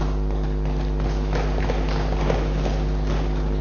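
A pause in the speech: a steady low electrical hum in the microphone feed, with faint scattered light ticks and taps.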